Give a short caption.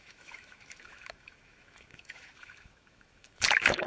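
Small sea waves sloshing against a camera floating at the water surface. A low, steady wash is broken by loud splashes as waves break over it.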